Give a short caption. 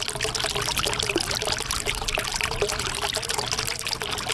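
Water flowing and trickling steadily, with a wavering gurgle running underneath.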